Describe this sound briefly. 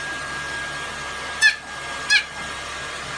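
Hair dryer running steadily, with a thin high whine over its blowing noise.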